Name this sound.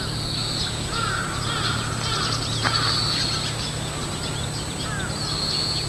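crow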